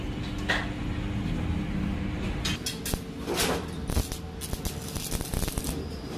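A sharp knock as a steel tube is set in place on the gate frame. About two and a half seconds in, a stick (arc) welder strikes up and crackles and spits irregularly while the tube's corner joint is welded, over a steady hum.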